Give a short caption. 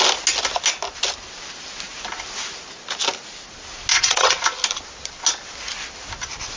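Hand ratchet and socket clicking and clinking against metal as bolts are fitted to a small engine's shroud. Clusters of sharp clicks.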